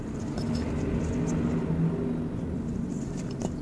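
Light clicks and scratches of fingers handling a thin jumper wire on a small circuit board's header pins, a few near the start and a cluster near the end, over a steady low background hum.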